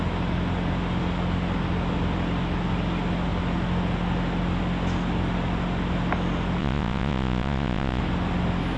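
Steady mechanical hum with a constant low drone, unchanging throughout, with a couple of faint clicks about five and six seconds in.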